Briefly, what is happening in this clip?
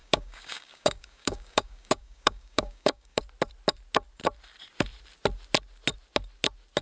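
Hatchet chopping a notch into a small log lying on snow, with sharp, evenly spaced blows.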